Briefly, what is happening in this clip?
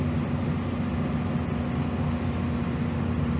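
Interior of a 2001 Gillig Phantom transit bus cruising at highway speed: its Cummins ISM diesel engine and Allison B400R transmission running steadily under a deep hum, with constant road and tyre noise.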